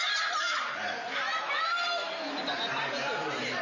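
Several people shouting over one another in a heated confrontation, with a woman yelling loudly at the front.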